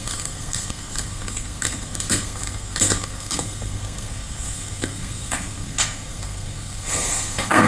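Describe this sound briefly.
Small scattered clicks and taps of a screwdriver and loosened Phillips screws against a laptop's chassis and battery as the battery screws are taken out.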